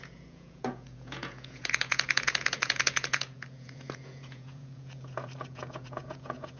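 A paint marker being shaken, its mixing ball rattling in quick clicks for about a second and a half, starting about one and a half seconds in. A few fainter clicks follow over a steady low hum.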